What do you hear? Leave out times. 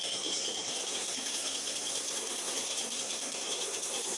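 LBSC 2.5-inch gauge Ayesha live-steam locomotive running along a miniature railway track: a steady hiss of steam over the rattle of the wheels on the rails.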